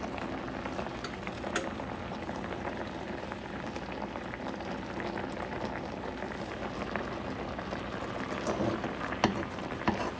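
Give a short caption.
Water bubbling steadily in a pan of cut potatoes on the boil.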